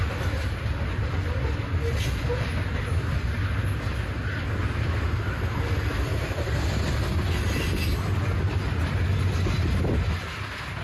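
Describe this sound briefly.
Loaded Norfolk Southern coal hopper cars rolling past: a steady rumble of steel wheels on rail with clickety-clack over the rail joints.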